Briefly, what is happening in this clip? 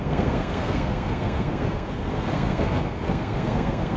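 Loud, steady wind rush over an action camera's microphone during a fast mountain-bike descent, with knobby tyres rumbling over the dirt trail and a few knocks from the bike over bumps.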